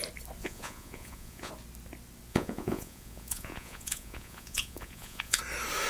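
A man sipping beer and tasting it: a short slurp, then small wet mouth clicks and lip smacks, a soft knock about two and a half seconds in as the glass is set down, and a long breath out near the end.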